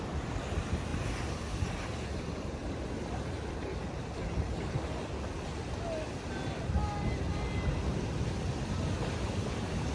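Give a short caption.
River water rushing and churning through a channel cut in a breached sand berm, its standing waves breaking, a dense steady noise with wind buffeting the microphone.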